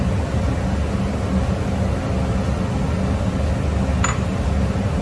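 Steady low rumbling background noise at an even level, with a single short click about four seconds in.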